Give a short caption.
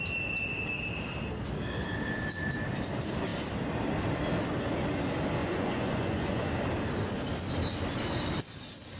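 Double-stack intermodal freight cars rolling past, with a steady rumble of wheels on rail and high-pitched wheel squeals that come and go several times.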